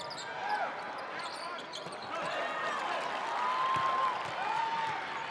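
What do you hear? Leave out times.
Basketball game court sound on a hardwood floor: a ball bouncing in repeated knocks, short sneaker squeaks, and indistinct shouts from players and the bench, all echoing in a large arena.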